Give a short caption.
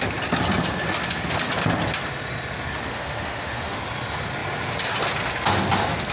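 Automated side-loader garbage truck running while its hydraulic arm lifts a trash cart over the hopper, shakes it empty and lowers it.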